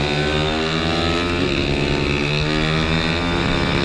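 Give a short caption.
Onboard sound of a pit bike's small single-cylinder engine being ridden hard. The revs climb in steps through the gears and fall away for the corners, over and over.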